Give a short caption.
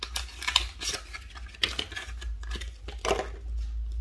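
Handling of a false-eyelash package.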